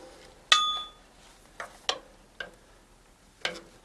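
A large screwdriver used as a pry bar clinking and knocking against metal as it is worked into a fan belt looped around a truck air dryer cartridge as a makeshift strap wrench. A sharp clank right at the start, a ringing metallic clink just under a second in, then four lighter knocks.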